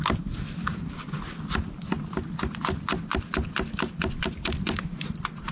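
Small knife slicing a mushroom on a wooden stump: a quick run of sharp taps as the blade goes through and hits the wood, about four or five a second, with a short pause about one and a half seconds in.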